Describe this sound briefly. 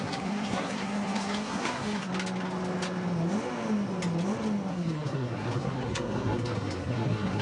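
Rally car engine heard from inside the cabin, held at high revs on a gravel stage while stones rattle and ping against the car.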